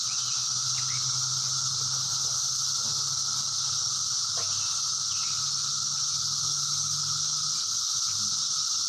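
Steady high-pitched drone of insects, with a low steady hum underneath that stops about seven and a half seconds in.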